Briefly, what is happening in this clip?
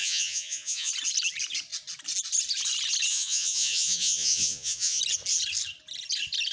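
A flock of budgerigars chattering continuously, a dense, high-pitched twittering with a few short pauses.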